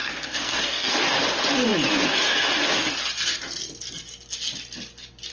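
A hand rummaging inside a cereal box, with the inner bag and cereal rustling and rattling for about three seconds. Then there is quieter crinkling of a small foil toy packet as it is drawn out.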